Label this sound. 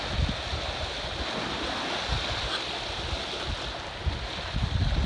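ocean waves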